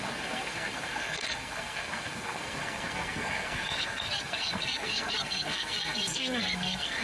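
Shallow water splashing and sloshing as African wild dogs wade and tug at an impala carcass in a dam, with a quick run of high chirps, about five a second, from about halfway through to near the end, and a couple of sharp clicks.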